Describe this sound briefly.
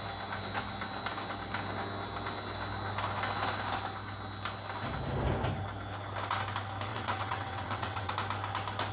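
Electric opener raising an up-and-over garage door.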